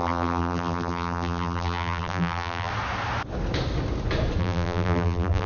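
Car and street ambience with a steady low rumble, broken by one sharp bang about two seconds in; a little after, the background changes to a different steady room sound with a few faint clicks.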